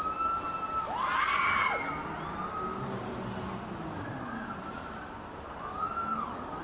Berlin, Dircksenstr. - christmas fun fair: swinging hammer
a big swinging hammer next to the rollercoaster